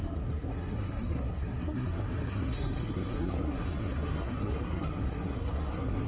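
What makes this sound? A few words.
vehicle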